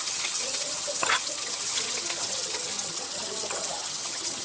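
Abalone in the shell, tiger prawns and snow peas sizzling steadily on a hot steel teppanyaki griddle. A few light clicks of the chef's metal spatulas against the plate come through, the clearest a little over a second in.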